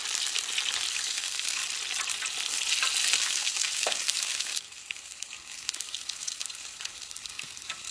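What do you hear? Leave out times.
Coated crayfish deep-frying in a saucepan of hot oil: crackling spits as the pieces go in, building to a dense, steady sizzle.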